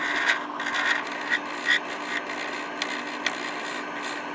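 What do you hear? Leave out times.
Wood lathe running with a steady motor whine while a carbide-insert tool scrapes and shaves a small spinning wooden spindle.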